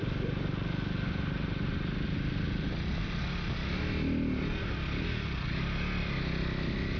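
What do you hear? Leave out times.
Sport motorcycle's engine running steadily while being ridden on a wet road, with a steady hiss over it.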